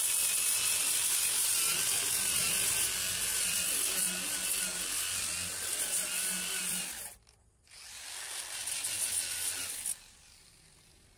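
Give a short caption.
Angle grinder with a sanding disc running against hardened body filler on a bus body panel.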